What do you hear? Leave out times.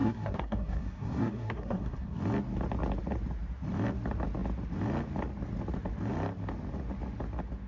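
BMW X5 M50i's twin-turbo V8 revved in repeated throttle blips at a standstill through a dÄHLer four-pipe stainless-steel exhaust. It is fairly subdued with the exhaust flap closed.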